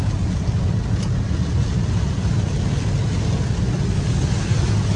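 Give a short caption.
Steady low drone of a car driving on a rain-soaked road, heard from inside the cabin: engine and tyre noise with a hiss of rain and spray.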